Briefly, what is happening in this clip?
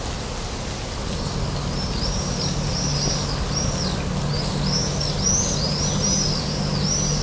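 Small songbirds twittering and chirping densely over a steady outdoor hiss.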